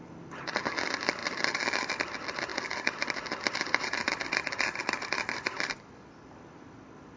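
Wire-feed welder arc crackling steadily, starting about half a second in and cutting off suddenly about five seconds later.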